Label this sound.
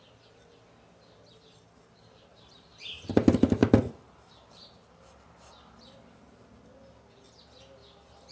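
bird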